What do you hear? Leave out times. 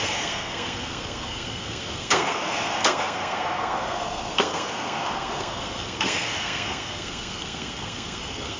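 Pistol shots on an indoor range, including a ParaOrdnance P-10 subcompact .45, about two dozen sharp reports at irregular intervals, each echoing briefly off the concrete.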